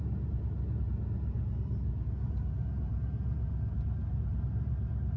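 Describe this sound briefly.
Ford 302 small-block V8 idling steadily with a deep exhaust rumble, still warming up after a cold start.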